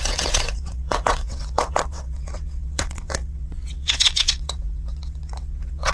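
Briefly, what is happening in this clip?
Plastic film wrapper on a toy-surprise lollipop ball being torn and peeled off by hand, crinkling in irregular bursts between sharp clicks of the hard plastic shell.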